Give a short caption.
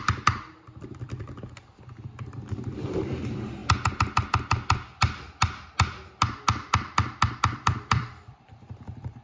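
Lubed Razer Huntsman Mini keyboard with optical switches being typed on in bursts.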